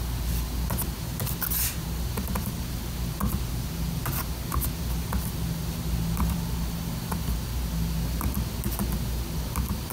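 Laptop keyboard keystrokes: irregular, faint clicks as numbers are typed, over a low steady hum.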